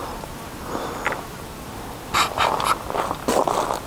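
Crinkling and rustling of plastic zip-lock bags being handled, in two short bursts over the second half.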